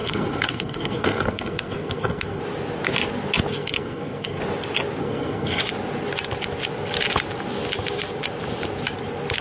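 Handling noise from a camera being set in place and angled down: irregular sharp clicks and light knocks, a couple a second, over a quiet room background.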